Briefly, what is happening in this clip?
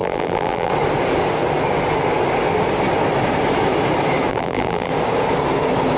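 Diesel-hauled freight train passing through the station.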